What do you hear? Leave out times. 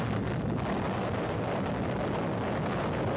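V-2 rocket's liquid-fuel motor firing at liftoff and climb-out: a loud, steady, deep rushing noise.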